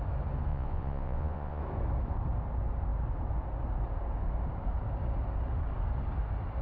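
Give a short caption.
Steady road noise of a car driving on a city street.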